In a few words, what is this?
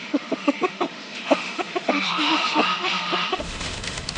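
chicken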